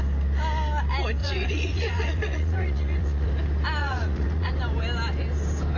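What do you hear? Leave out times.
Steady low drone of a car's engine and tyres heard from inside the cabin while driving. Women's laughter and chatter run over it.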